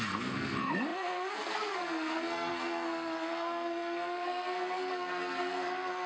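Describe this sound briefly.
Modified Smart car's engine revving hard.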